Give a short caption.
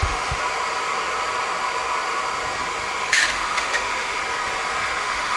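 Steady hissing roar of a neon-bending gas-air burner heating glass tubing.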